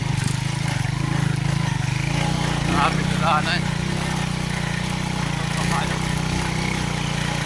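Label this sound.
motorcycle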